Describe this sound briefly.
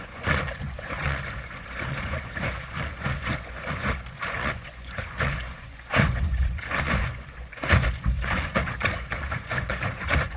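Water splashing and slapping irregularly against the bow of a Sunfish sailboat's hull as it sails through chop, over a low rumble of wind on the microphone.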